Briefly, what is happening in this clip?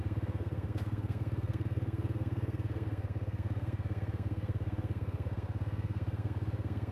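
Motorcycle engine running at a steady speed, with a rapid, even beat, while riding.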